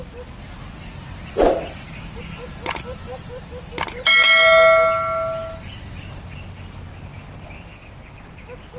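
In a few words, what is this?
dove call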